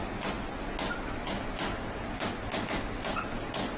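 A pen clicking and tapping against the glass of an interactive whiteboard screen while writing: a dozen or so short, sharp clicks at an uneven pace, about two to three a second.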